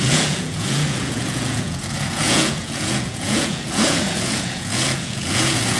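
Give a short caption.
Monster truck engine revving hard in repeated bursts.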